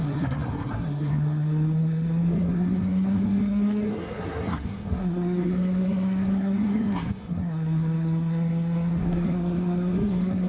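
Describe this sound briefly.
Turbocharged four-cylinder engine of an APT Evo GT-Wagon (Mitsubishi Lancer Evolution wagon) at full throttle, heard from inside the cabin.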